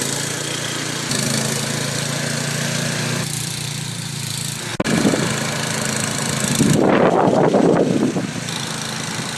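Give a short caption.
Gas snowblower engines running while they throw snow, heard across several short clips with abrupt cuts between them.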